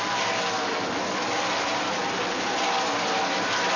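Several NASCAR Craftsman Truck Series race trucks' V8 engines running at speed on the oval, a steady, loud blend of engine notes.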